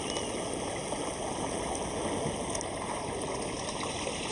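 Steady rushing background noise, with a faint short chirp about a third of a second in.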